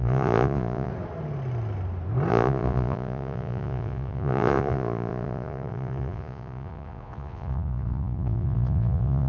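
Range Rover P615 SV's twin-turbo V8 through a QuickSilver valved sport exhaust with the valves open. It is revved three times about two seconds apart, each rev rising sharply and falling away. Near the end it pulls away under load, the engine note climbing steadily.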